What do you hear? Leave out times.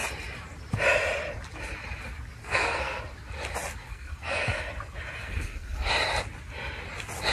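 A woman breathing hard during exercise.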